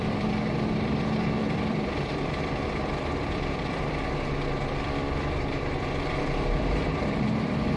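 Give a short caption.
A Scania N94UD double-decker bus heard from inside the lower deck while under way. Its five-cylinder diesel engine runs steadily, the engine note climbing and dropping back several times as it works through changes of speed and gear.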